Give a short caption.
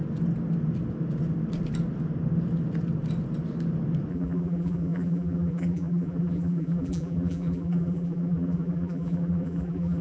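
Scattered small clicks and ticks of hands and small tools handling the parts of a GEPRC CineLog 35 cinewhoop drone during repair, over a constant low hum.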